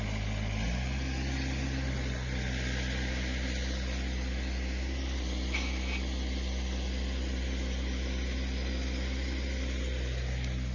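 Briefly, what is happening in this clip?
Volvo EC55C mini excavator's diesel engine running steadily.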